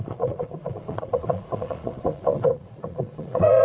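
Low steady rumble with scattered knocks and rustle, then about three and a half seconds in a loud, steady horn blast starts: a race committee's signal horn at a dinghy race start.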